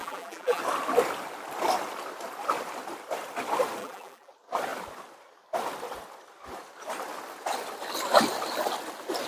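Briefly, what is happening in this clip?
Water splashing and trickling in uneven spurts, broken by a few short pauses, with small clicks of handling.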